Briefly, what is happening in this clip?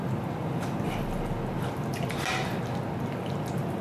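Slotted plastic spoon stirring and scooping wet ground-beef and vegetable stew in a pan and spooning it onto a plate.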